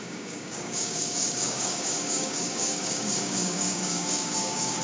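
Automatic tunnel car wash running: from about a second in, a hissing swish of spray and cloth strips pulses in an even rhythm about four times a second, over the steady hum of the wash's motors.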